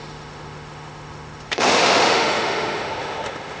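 A starting gun fires once, about two seconds in, for the start of a 400 m race: a single sharp crack whose echo rings around the stadium and dies away over about a second and a half.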